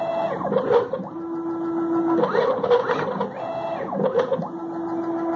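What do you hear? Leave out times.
Stepper motors of a homemade threaded-rod CNC pencil plotter whining as they move the pencil through a drawing.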